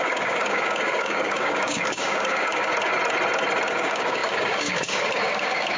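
3.5 hp Jaeger hit-and-miss engine running at its full governed speed just after starting on a single pull. Its exhaust has a sharp crack, the sign that compression now holds at the valves instead of leaking out in a soft poof.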